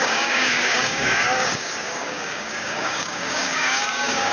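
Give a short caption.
Several racing snowmobiles' two-stroke engines revving together, their pitches rising and falling as the sleds jump and accelerate around the track.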